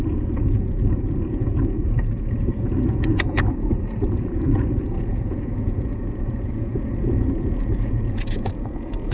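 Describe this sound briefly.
Steady low rumble of riding on a bicycle, with frequent scattered rattles and clicks from the bike.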